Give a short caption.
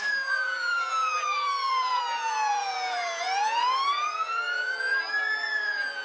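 Several fire engine sirens sounding at once.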